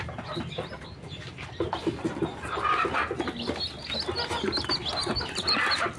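Day-old free-range chicks peeping over and over in short, high calls, with chickens clucking underneath.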